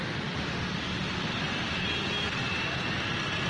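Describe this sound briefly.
Massey Ferguson 240 tractor's three-cylinder diesel engine running steadily.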